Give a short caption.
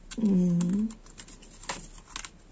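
A few faint, scattered clicks and taps of cards being handled on a table.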